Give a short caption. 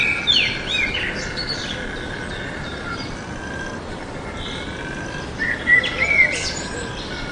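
Wild birds calling in a forest.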